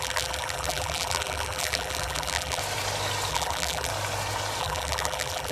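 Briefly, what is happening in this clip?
Chicken and chickpeas frying in oil and tomato masala in a pan, stirred with a spatula.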